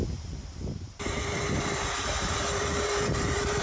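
A vacuum motor begins running steadily about a second in, with a constant hum over a rushing airflow hiss. It is sucking yellow jackets out of a ground nest through a hose into a clear collection jar.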